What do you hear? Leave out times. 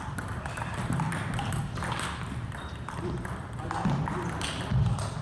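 Table tennis balls clicking and bouncing off tables and paddles: scattered, irregular light ticks rather than a steady rally, with faint voices in the hall.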